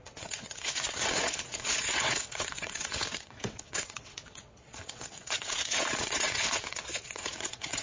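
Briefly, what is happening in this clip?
Foil wrappers of Panini Prizm trading-card packs being crinkled and torn open, in bursts with short pauses.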